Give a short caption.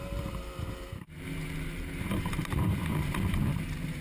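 Outboard motor running on a flat-bottom tunnel-hull boat, a steady engine tone with spray and rushing water against the hull and wind on the microphone.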